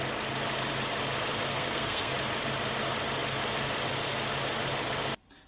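Nissan Primera P12 engine idling steadily, heard from the open engine bay with the car in Park; the sound cuts off abruptly shortly before the end.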